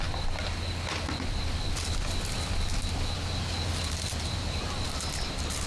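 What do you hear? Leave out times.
Outdoor ambience: a steady, finely pulsing high insect trill over a low, uneven rumble that swells several times, with scattered short clicks.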